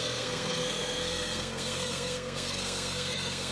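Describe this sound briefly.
Bench grinder with a buffing wheel running steadily, a constant hum with a high whine over it, as an aluminium hammer handle is polished against the wheel.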